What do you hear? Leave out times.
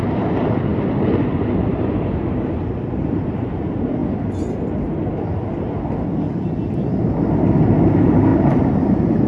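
Jet noise from a formation of T-50B jets flying past in an aerobatic display.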